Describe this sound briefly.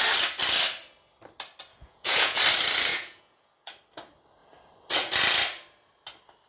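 Snap-on pneumatic impact wrench hammering in six short bursts.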